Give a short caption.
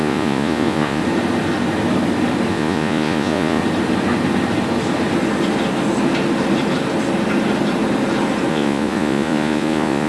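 Steady drone of a patrol ship's onboard machinery and ventilation, an even low hum and rumble.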